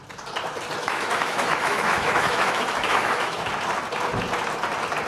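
A large audience applauding. The clapping builds up over the first second, then holds steady.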